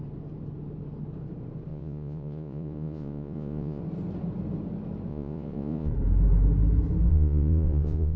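Route bus engine noise: a steady low hum, then about six seconds in a louder, deeper engine sound heard from inside the bus cabin. A couple of short clicks come near the end.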